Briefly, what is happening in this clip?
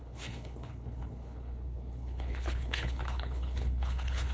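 Paper banknotes rustling in short bursts as a stack of cash is flipped through and counted by hand, with a steady low hum underneath.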